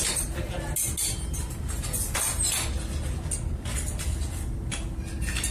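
Cast aluminium hooks and fittings clinking against each other as they are handled: several short, sharp metallic clinks in small clusters over a steady low hum.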